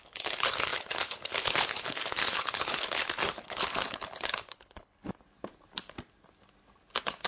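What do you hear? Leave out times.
Plastic film wrapper of a biscuit packet crinkling as it is handled and turned in the hands.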